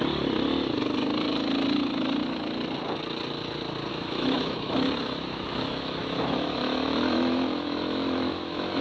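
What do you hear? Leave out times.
Dirt bike engine running under load at trail speed, with rushing wind noise on the camera.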